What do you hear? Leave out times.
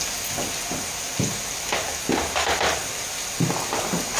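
Frappe (strips of sweet dough) frying in hot oil in a frying pan.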